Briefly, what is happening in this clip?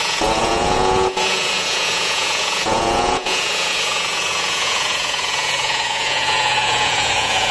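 Makita LW1401 cut-off saw's electric motor running loudly at speed.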